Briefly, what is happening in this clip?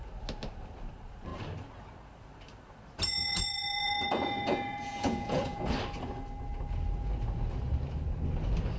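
Historic streetcar running on its track with a steady low rumble of wheels and running gear.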